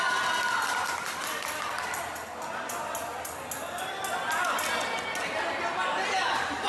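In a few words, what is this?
voices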